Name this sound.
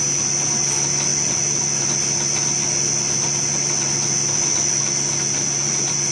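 machine spindle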